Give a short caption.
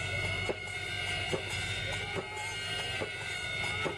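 Snake boat crew of dozens of oarsmen paddling in unison.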